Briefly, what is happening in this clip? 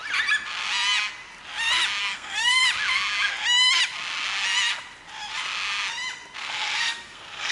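A flock of white-tailed black cockatoos calling over and over.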